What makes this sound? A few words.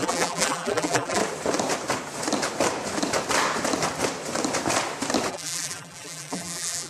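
footsteps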